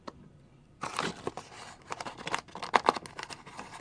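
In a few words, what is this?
kitchen utensils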